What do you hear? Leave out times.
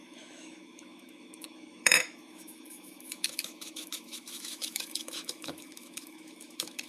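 Wire whisk stirring pancake batter in a plastic mixing bowl, its wires clicking and scraping against the bowl in quick irregular strokes, with a few separate sharper knocks against the bowl.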